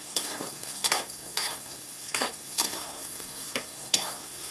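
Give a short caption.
Beaten eggs sizzling in hot mustard oil in an aluminium kadhai as a spatula stirs and scrambles them.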